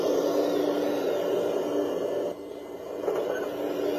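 Motors of an RC model Liebherr 970 excavator whirring steadily as it swings and works its boom and bucket into a dirt pile, dropping off briefly about two and a half seconds in and then starting up again.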